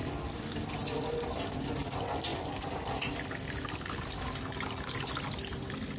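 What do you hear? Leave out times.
Tap water running steadily into a stainless steel sink and through a mesh strainer, splashing as gloved hands rinse boiled rice straw clean.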